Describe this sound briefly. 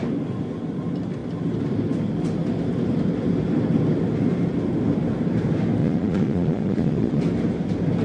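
Leoliner low-floor tram running on street track, heard from inside at the rear: a steady rumble of wheels and running gear with scattered sharp clicks.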